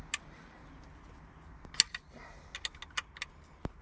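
Small metallic clicks and tinks of an Allen key and wrench working the nut on a steering wheel's metal mounting bracket. There is a sharp click about two seconds in, then a quick run of clicks and one more near the end.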